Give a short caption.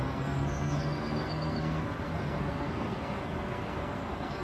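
Steady noise of distant road traffic.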